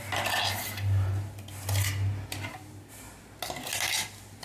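A metal spoon scraping and clinking against an aluminium pot of hot milk, in three short bursts.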